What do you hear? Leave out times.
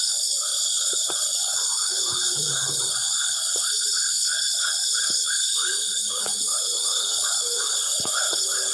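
Evening chorus of insects and other calling animals: a steady high insect drone.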